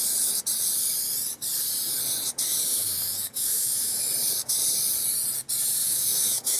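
Aerosol spray can of Plasti Dip rubber coating hissing as it sprays a coat onto a car grille, in passes of about a second each separated by short breaks.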